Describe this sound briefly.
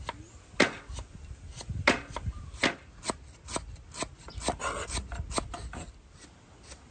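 Knife chopping food on a wooden cutting board.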